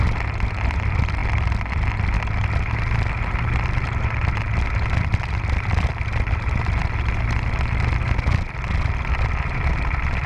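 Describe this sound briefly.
Bambino kart's small two-stroke engine running hard under race conditions, heard close from onboard, with a steady dense sound and engine tones shifting slightly in pitch.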